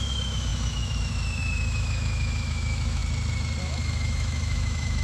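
Off-road 4x4's engine running steadily as the vehicle crawls up a climb, with a thin high whine that slowly falls in pitch.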